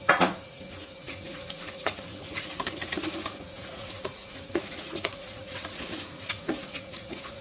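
A bare hand mixing raw boneless chicken pieces with a paste in a stainless steel bowl: wet squelches and irregular small clicks of meat and fingers against the steel, with two louder slaps just after the start.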